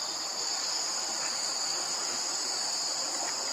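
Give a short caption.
Steady chorus of insects: an unbroken, high-pitched drone.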